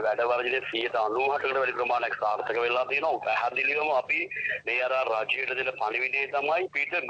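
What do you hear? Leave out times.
A man speaking Sinhala over a telephone line, his voice thin and band-limited.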